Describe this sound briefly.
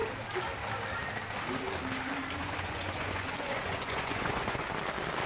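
Steady rain falling, with many separate drops ticking on hard surfaces.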